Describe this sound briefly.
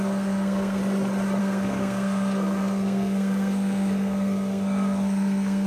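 Outboard motor on a fishing boat running at high speed with a steady, unchanging drone, over a rush of wind and water spray along the hull.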